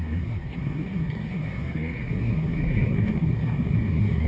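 Sportfishing boat's engines running with a steady low rumble under wind and water noise, growing a little louder toward the end.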